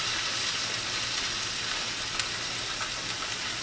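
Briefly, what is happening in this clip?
Salmon fillet frying skin-side down in hot olive oil, a steady sizzle at high heat.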